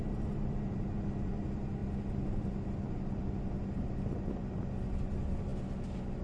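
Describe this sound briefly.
Interior sound of a MAN Lion's City A20 NL city bus under way: the engine drones steadily over road and tyre rumble.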